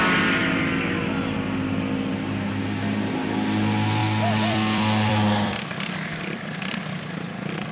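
Drag-racing scooter engines at full throttle: right at the start the pitch drops steeply as a scooter passes close by, then the engines hold a steady high pitch as they speed away down the strip. A little over two-thirds of the way in the sound cuts to a quieter, rougher engine noise.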